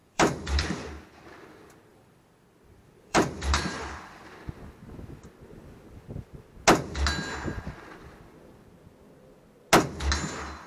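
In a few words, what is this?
rifle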